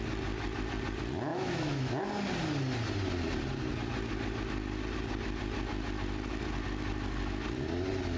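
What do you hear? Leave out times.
Kawasaki ZZR600 inline-four motorcycle engine breathing through a Two Brothers M2 bolt-on silencer, revved over and over. The pitch climbs and drops back several times.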